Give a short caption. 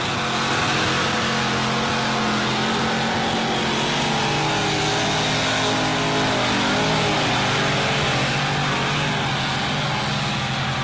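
Large off-road mud vehicle's engine running hard at high revs, its pitch rising and falling repeatedly as the throttle works.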